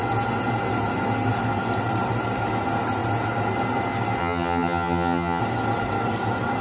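A steady machine hum, unchanging in level, with faint small clicks scattered over it.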